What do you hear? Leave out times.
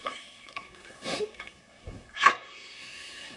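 Scattered short bursts of laughter from people trying to hold it in, with breathy giggling between them.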